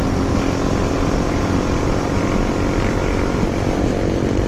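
Suzuki DR-Z400 supermoto's single-cylinder four-stroke engine running at a steady cruise, with heavy wind noise on the microphone.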